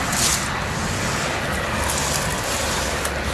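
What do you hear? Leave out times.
Wind on the microphone: a steady low rumble with an even hiss, no distinct strokes.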